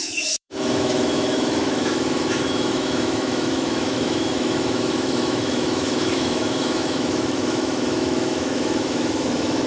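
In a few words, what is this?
tapping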